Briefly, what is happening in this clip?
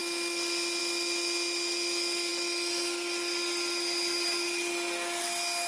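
Black & Decker PD1200AV 12-volt car vacuum cleaner running steadily at full suction, a motor whine over rushing air, with its bristle brush head working over the ribbed plastic of the centre console.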